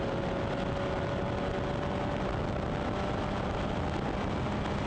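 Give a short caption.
Formula Easter single-seater race car at racing speed, heard loud from the cockpit: the engine note climbs slowly in several stretches over a dense rush of wind and road noise.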